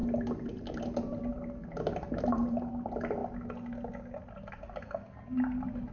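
Bubbly liquid dripping and trickling, with many small crackling pops of bursting bubbles.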